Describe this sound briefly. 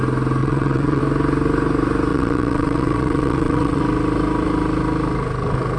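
Motorcycle engine running steadily while riding, with road and wind noise.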